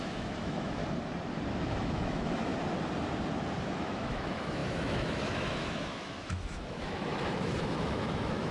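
Small, calm ocean surf breaking and washing up the beach, with wind rumbling on the microphone; a single sharp click about six and a half seconds in.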